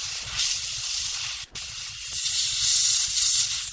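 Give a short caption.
Handheld abrasive blast gun hissing as compressed air drives grit onto the rusted inside seam of a steel car front wing, stripping the rust.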